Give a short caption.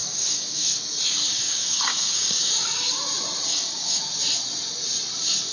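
Airbrush spraying paint, a steady high hiss of compressed air that swells and dips over and over as the trigger is worked for each quick dagger stroke.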